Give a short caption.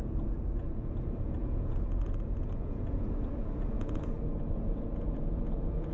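Steady engine and road rumble heard from inside a moving car.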